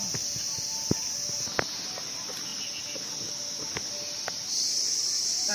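A steady, high-pitched chorus of insects droning, louder at the start and again after about five seconds, with a few sharp knocks in between.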